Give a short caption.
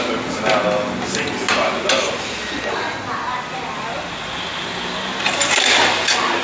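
Clatter of a wooden floor loom being worked.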